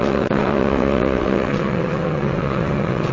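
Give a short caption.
Motorstar Idol 110 motorcycle's 110cc engine running under way, heard from the rider's seat with road and wind noise.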